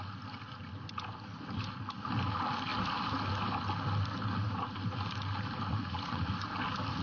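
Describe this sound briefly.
Water rushing and splashing along the hull of a kayak paddled fast through choppy sea, a loud uneven wash that rises and falls, with wind buffeting the microphone.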